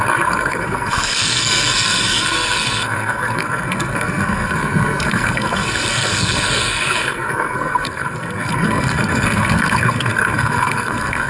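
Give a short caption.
Scuba regulator breathing heard underwater.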